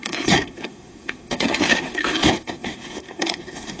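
Plastic VHS cassette being handled: scattered clicks and rattles as it is turned over and its hinged tape door is opened, with two sharper clicks, one about half a second in and a louder one just past the middle.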